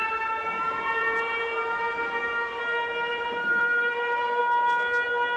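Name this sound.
siren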